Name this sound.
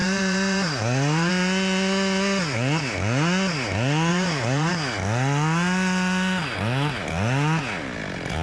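chainsaw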